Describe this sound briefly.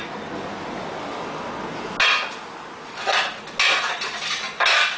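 Copper and aluminium plates clinking and knocking on a glass sheet, with light scraping as they slide over it, dragged by the eddy currents of a large neodymium magnet moved underneath.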